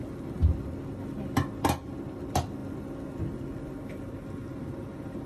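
Kitchen clatter at the stove: a low knock, then three sharp clinks of utensils against a pot, over a steady low hum.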